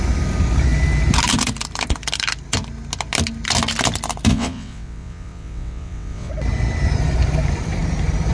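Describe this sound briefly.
A car's engine running low as its tyre rolls over a row of plastic clothes pegs, which crack and snap in clusters of sharp clicks.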